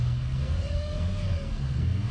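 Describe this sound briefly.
A car engine revved up and down again and again.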